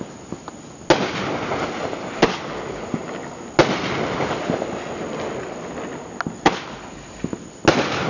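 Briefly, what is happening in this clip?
A 'Red Fang' consumer 1.4G fireworks cake firing, a cake that shoots flaming balls with reports.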